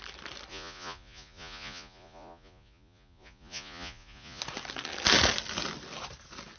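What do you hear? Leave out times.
Scissors snipping through a taped cardboard box, with plastic wrapping and vacuum-sealed bags crinkling and cardboard tearing in irregular bursts and sharp clicks.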